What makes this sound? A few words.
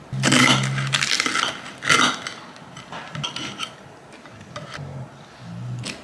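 frying, cutlery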